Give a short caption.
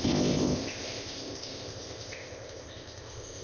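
Water thrown from a plastic bucket over a scooter, splashing onto it and the wet concrete floor.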